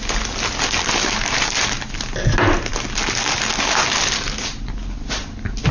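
Plastic foil wrapping crinkling and crackling as it is cut open with a knife and torn off by hand, with one sharper crackle about two seconds in.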